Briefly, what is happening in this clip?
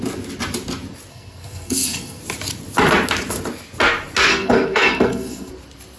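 Tarot cards being handled on a tabletop: light rustling.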